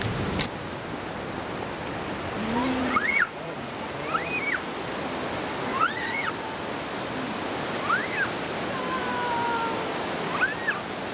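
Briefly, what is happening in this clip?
Steady roar of whitewater from the Waikato River rushing through the narrow Huka Falls gorge.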